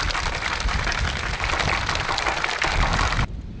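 Audience applauding: dense, steady clapping that stops abruptly about three and a half seconds in.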